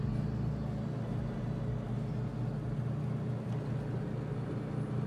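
Inside a moving coach bus: steady engine and road noise, a low even drone.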